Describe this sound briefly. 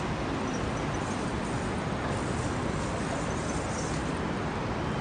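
Steady low rumble of city traffic and street ambience, with no distinct sound standing out.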